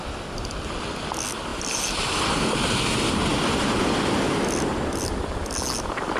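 Rough surf breaking and washing up a shingle beach, with wind buffeting the microphone. The wash swells louder about two seconds in and stays up.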